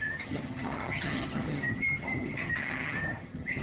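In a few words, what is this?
pig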